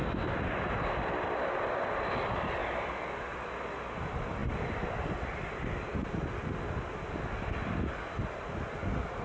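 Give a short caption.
Jet airliner's engines passing close by.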